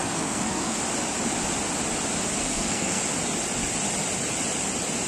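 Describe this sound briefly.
Large waterfall in full spate with snowmelt, a steady rush of falling water.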